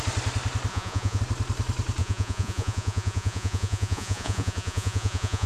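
Polaris Sportsman 570's single-cylinder engine idling steadily, an even low putter of about ten to twelve beats a second.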